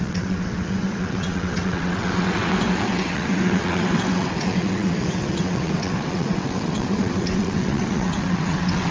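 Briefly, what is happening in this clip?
Street traffic with an articulated low-floor tram passing close by.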